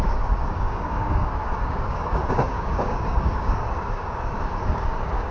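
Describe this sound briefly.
Passenger train coach running along the track, heard from its open doorway: a steady rumble of wheels on rails.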